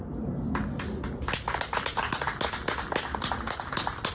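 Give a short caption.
Applause from a small audience.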